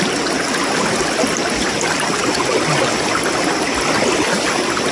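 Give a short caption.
Stream water running steadily, a continuous rushing flow with faint scattered ticks and splashes.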